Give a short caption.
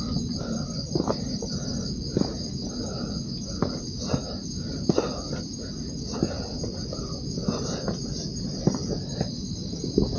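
A steady, high chorus of night insects.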